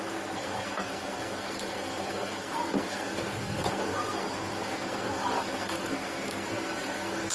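Hard plastic parts of a baby bottle sterilizer clicking and knocking as they are handled and fitted together: about five sharp clicks, the loudest near the end, over a steady background hum.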